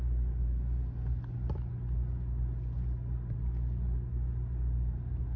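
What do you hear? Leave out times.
Steady low hum.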